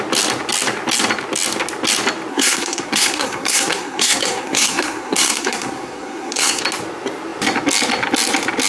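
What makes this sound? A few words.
screwdriver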